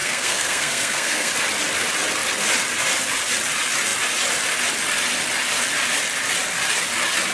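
Plastic trowel rubbing over wet stucco with fine aggregate, a steady gritty scraping as it is worked in small circles to smooth the finish before it dries.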